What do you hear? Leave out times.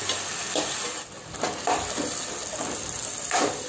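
Spatula stirring and scraping boiled ridge gourd pieces around an aluminium kadai, a handful of sharp scrapes and knocks against the pan over a steady sizzle of onion, garlic and chillies frying in oil.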